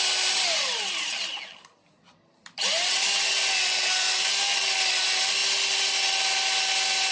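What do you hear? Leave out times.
JCB belt sander running in four separate stretches, its motor whine sagging briefly in pitch a few times as wood is pressed against the belt. After each stretch the motor winds down with a falling pitch.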